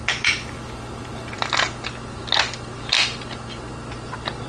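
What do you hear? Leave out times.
Brass .45 ACP cartridges clicking against a plastic moon-clip loader tube and against each other as they are loaded by hand: a string of irregular sharp clicks.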